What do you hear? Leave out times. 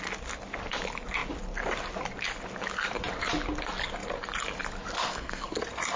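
Close-up eating of Popeyes fried chicken: the crispy breading crunching and crackling under bites and fingers, with chewing between.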